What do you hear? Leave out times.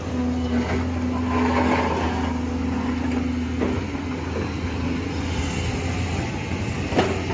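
Engine sound of an RC construction machine running steadily as a low drone.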